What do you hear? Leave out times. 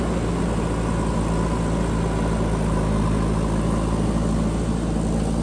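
JCB backhoe loader's diesel engine running steadily and close by as the backhoe arm digs, a constant low drone with no change in pace.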